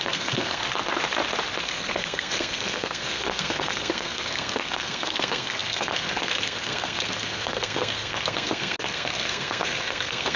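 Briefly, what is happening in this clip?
Steady rain pattering on the fabric awning overhead, a dense run of sharp drop hits.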